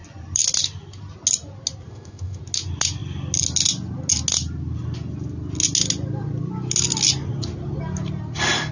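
Kitchen knife shaving a plastic ballpen barrel: about ten short, sharp scrapes at irregular intervals, over a low, steady background hum.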